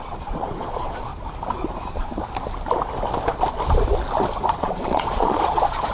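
A hooked chain pickerel thrashing and splashing at the water's surface as it is reeled in to the bank, with short clicks from the reel being cranked. The splashing grows heavier and louder about halfway through.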